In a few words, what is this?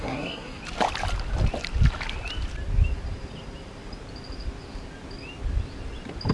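boat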